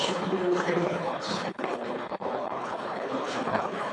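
A group of people chatting and laughing at once, voices overlapping over a steady crowd murmur, with one voice clearer in the first second.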